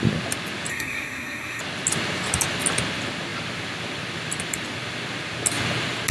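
Scattered faint clicks of a computer mouse and keyboard over low room hiss, with two sharper clicks near the end.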